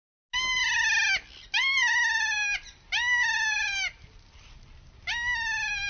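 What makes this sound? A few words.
parrot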